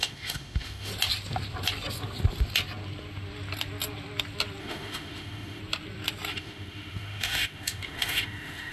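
Scattered sharp clinks and clicks of a meal being eaten off a floor spread: spoons and hands knocking against plates and dishes, irregular, with one louder clink about a third of the way through.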